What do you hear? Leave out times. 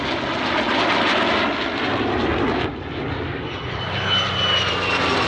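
An F-35A Lightning II's jet engine and a P-51 Mustang's V-12 piston engine flying by together in formation.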